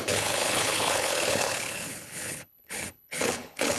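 Milwaukee cordless drill running a bit into the trolling-motor mounting holes. It runs steadily for about two and a half seconds and eases off, then gives three short bursts near the end.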